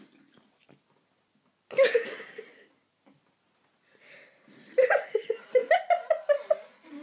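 A person laughing: one short burst of laughter about one and a half seconds in, then a longer run of quick giggling pulses from about four and a half seconds in.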